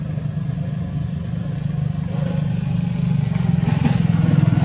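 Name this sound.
vehicle engine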